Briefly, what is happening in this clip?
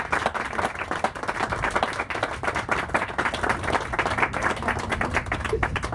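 A small audience applauding.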